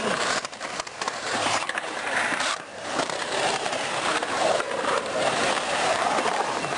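Skateboard wheels rolling and carving on the concrete of a skatepark bowl: a continuous rolling noise that dips briefly a few times.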